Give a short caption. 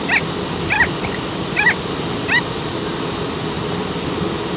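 Steady road and engine noise inside a moving car.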